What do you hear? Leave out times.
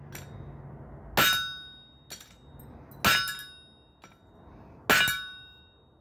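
Hand hammer striking a blacksmith's flatter held on a hot steel bar on an anvil, flattening the bar.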